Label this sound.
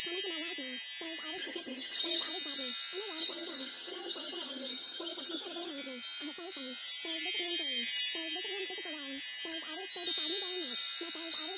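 wind chime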